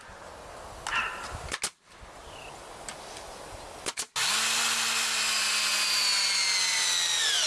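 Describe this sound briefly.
Pneumatic coil nailer firing nails into a wooden fence post.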